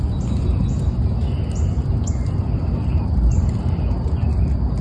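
Wood fire burning in a Solo Stove stainless steel fire pit: a faint low rumble with a sharp crack at the start, and faint short high chirps in the background.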